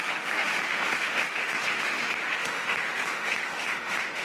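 Audience applauding: many hands clapping in a steady, dense patter that holds at an even level.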